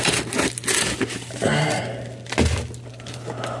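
Packaging crinkling and rustling as hands dig into a mailed package, with dense crackles loudest in the first two seconds and a sharp click a little past halfway.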